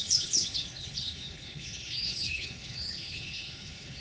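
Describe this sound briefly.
Several songbirds singing and calling together in a spring chorus, with quick chirps and a few fast trills.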